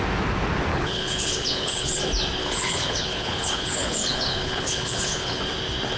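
Small birds chirping, from about a second in: many short, high notes that drop in pitch, over faint street background with a steady high tone.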